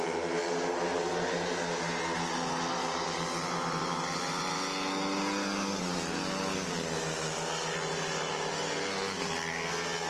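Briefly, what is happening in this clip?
Speedway motorcycles racing on a dirt track. Their engines run hard without a break, the pitch rising and falling again and again as the riders open and close the throttle through the bends and straights.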